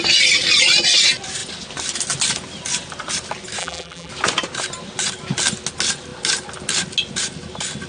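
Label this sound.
spatula and kadai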